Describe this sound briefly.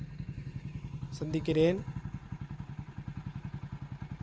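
Motorcycle engine idling with a steady, rapid, even beat.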